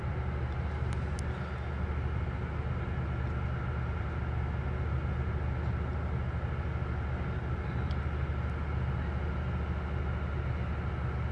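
Steady low engine rumble aboard a ferry under way, with a faint even hum above it.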